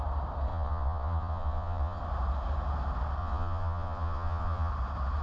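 Steady road noise of a car driving on wet asphalt, heard from inside the car: a constant low rumble with tyre hiss.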